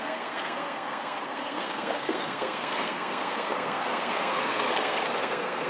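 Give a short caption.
Buses pulling through a bus station: engines running with a steady, noisy traffic rumble.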